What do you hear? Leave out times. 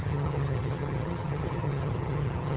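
Deli Arte Nuevo watercolour pencil scratching back and forth on paper as a swatch box is shaded in, over a low steady hum.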